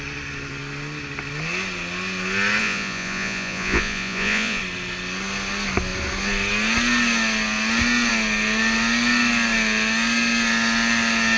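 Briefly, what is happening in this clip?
Snowmobile engine running under throttle.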